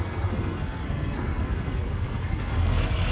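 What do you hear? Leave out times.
Engine rumble and road noise heard from aboard a moving bus in city traffic.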